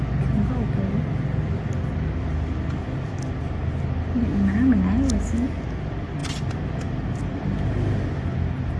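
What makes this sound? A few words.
background noise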